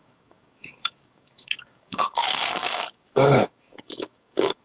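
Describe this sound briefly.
Biting into and chewing a crispy deep-fried ngohiong roll, close to the microphone.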